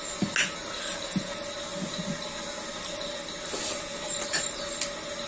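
Close-up mouth sounds of someone eating by hand: chewing and lip smacks, with one sharp click about half a second in and a few smaller clicks later, over a steady faint hum.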